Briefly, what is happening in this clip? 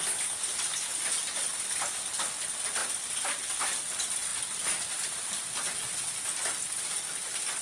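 Heavy rain mixed with small hail pelting a shingled roof and wet pavement: a steady hiss of rain with many scattered sharp clicks of hailstones striking.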